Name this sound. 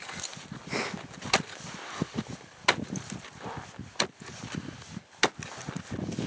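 ice bar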